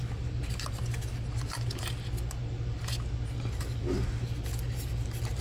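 Plastic wiring-harness connectors being handled and pressed onto ignition coil packs: scattered small clicks and rustles at irregular moments over a steady low hum.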